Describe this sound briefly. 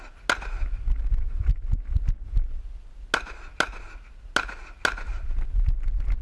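A shot timer's start beep.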